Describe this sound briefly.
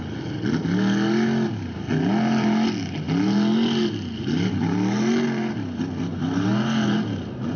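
Big-block Ford V8 in a lifted mud-bogging pickup running wide open through a mud pit. It is held at high revs with a couple of jumps in pitch.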